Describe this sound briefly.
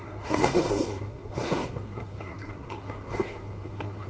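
Blue crayfish feeding on dry ramen noodles, making crisp crunching and clicking sounds.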